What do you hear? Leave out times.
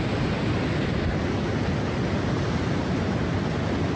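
Steady rushing of a shallow hot-spring stream flowing over river stones.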